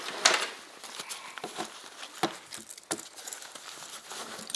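Nylon pack fabric and straps of a Stone Glacier Sky Archer backpack rustling as they are handled and a tripod is worked free from the side straps, with a few sharp clicks and knocks, the loudest about half a second in.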